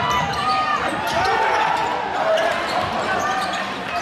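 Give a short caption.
Basketball game sound in an arena: many crowd voices and shouts, with a basketball dribbling on the court.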